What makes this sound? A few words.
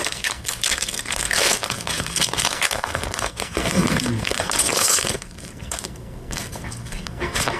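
booster pack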